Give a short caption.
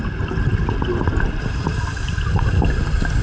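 A scuba diver's breathing heard underwater through the camera.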